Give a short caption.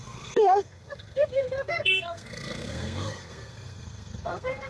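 Motorcycle engine running under the voices of several people talking.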